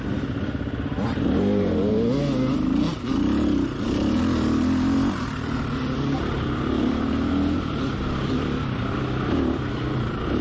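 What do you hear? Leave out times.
Off-road dirt bike engine being ridden hard, its pitch rising and falling constantly as the throttle is opened and shut, with a few brief drops where the throttle is rolled off. Rattle from the bike runs under the engine.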